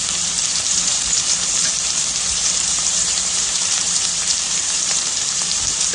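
Boneless chicken pieces sizzling in oil in a pan on a lowered flame: a steady hiss with small crackles and pops.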